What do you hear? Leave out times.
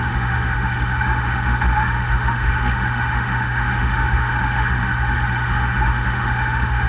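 Hunter low-profile ceiling fan running steadily: a constant low motor hum under an even rush of air from the spinning blades.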